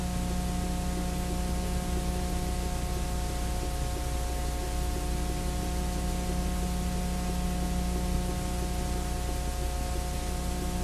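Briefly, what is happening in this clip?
Steady electrical hum and hiss with no other sound: the noise floor of a silent film's transfer.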